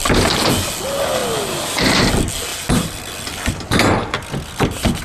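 BMX bike tyres rolling over concrete and ramps, broken by several sharp knocks and clatters of the bike hitting the ramps. The loudest come about two and four seconds in.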